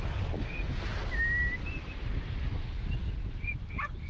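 Wind buffeting the microphone over breaking surf, with a girl whistling a string of short, high notes, one held a little longer and rising slightly about one and a half seconds in.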